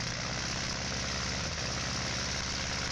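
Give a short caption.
Lycoming O-290 four-cylinder air-cooled aircraft engine on a test stand running steadily and loudly with its propeller turning, on its first run-up after overhaul.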